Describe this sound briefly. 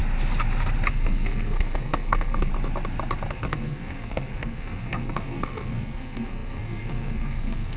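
Steady low rumble of a car idling, heard from inside the cabin.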